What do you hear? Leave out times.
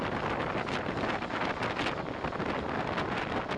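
Wind buffeting the microphone of a camera filmed from a moving vehicle on the highway, a steady rushing noise with uneven gusts, over the vehicle's road noise.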